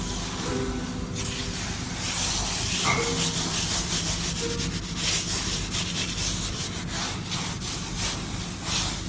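Fingers and palm rubbing powdered mineral pigment into scored paper: a scratchy hiss in quick, uneven strokes.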